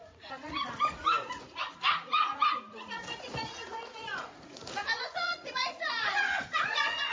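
Puppies yapping and whining, eager for food, under a woman's talk.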